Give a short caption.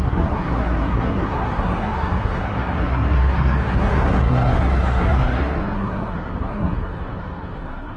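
Street traffic: a vehicle passes close by.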